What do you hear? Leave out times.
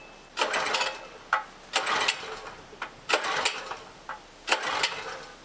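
Small single-cylinder gasoline engine being pull-started by its recoil cord.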